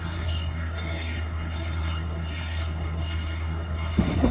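Forklift engine running steadily while the forklift carries a cut-off truck cab, with short high beeps repeating over the engine sound. Near the end comes a loud, rattling burst of noise lasting about a second.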